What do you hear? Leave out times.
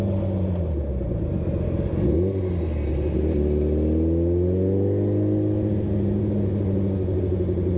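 Sport motorcycle's engine running under way, its note rising and falling several times as the rider opens and closes the throttle.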